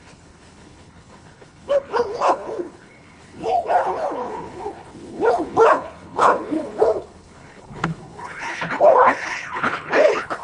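A dog barking in short repeated bursts, starting about one and a half seconds in and coming thicker and faster near the end.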